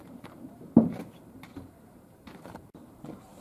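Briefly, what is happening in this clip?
Scattered light knocks and clicks.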